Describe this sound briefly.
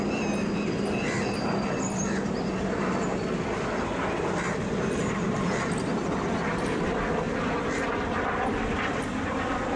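ALCo diesel locomotive engine chugging under power, with steady rail and train noise.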